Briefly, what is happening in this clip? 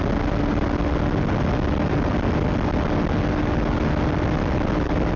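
Bajaj motorcycle engine running steadily at cruising speed, holding one even tone, with heavy wind rushing over the rider's microphone.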